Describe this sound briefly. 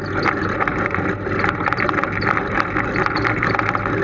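Polaris RZR side-by-side engine running steadily as the machine crawls over a rocky forest trail, with frequent knocks and rattles from the bumps.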